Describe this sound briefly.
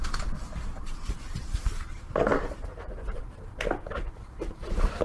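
Cardboard box and paper inserts being handled: a scattering of soft scrapes, taps and rustles.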